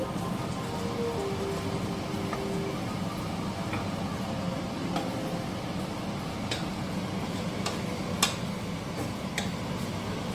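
Ground beef sizzling steadily as it browns in a stainless steel saucepan, stirred with a wooden spatula that gives a few sharp clicks against the pan.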